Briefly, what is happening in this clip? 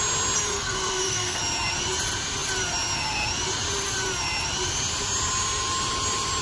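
Handheld Dremel-type rotary tool with a sanding drum grinding a plastic number-plate light housing: a steady high motor whine whose pitch dips and recovers as the drum bites into the plastic.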